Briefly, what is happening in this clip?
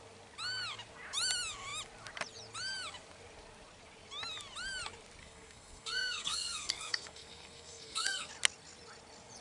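Northern lapwings flying overhead and calling again and again.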